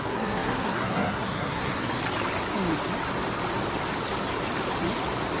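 Water of a shallow stream running steadily.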